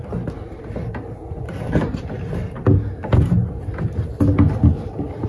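Scattered knocks and short scraping noises of electrical cable being pulled through holes bored in wooden framing studs, the loudest knocks about three seconds in and near the end.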